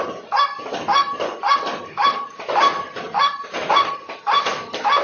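White-breasted waterhen (ruak-ruak) calling, its harsh 'kru-ak' note repeated evenly about twice a second, as used for a bird-luring call.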